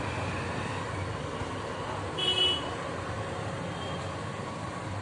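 Steady background traffic noise, with one short, high-pitched vehicle horn toot about halfway through.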